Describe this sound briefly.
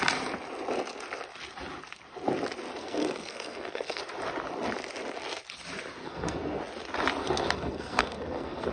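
Blocks of gym chalk being crushed and crumbled.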